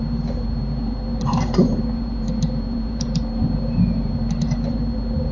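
Computer mouse clicking, a few quick click pairs (press and release) every second or so, over a steady low hum.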